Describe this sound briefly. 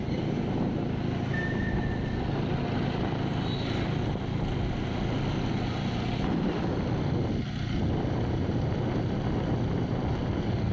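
Motorcycle riding through city traffic: the engine runs steadily under road and wind noise, and vehicle horns toot briefly a couple of times.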